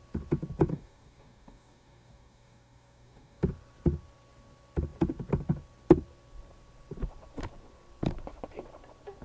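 Irregular knocks and taps of typing on a computer keyboard, in short bursts of keystrokes, followed by a heavier thump near the end.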